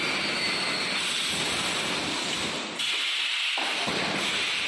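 Loud, steady rushing din of an EPS 3D wire-mesh panel welding line. It shifts abruptly a few times as the footage cuts.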